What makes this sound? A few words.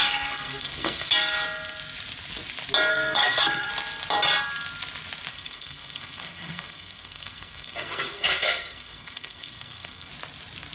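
wok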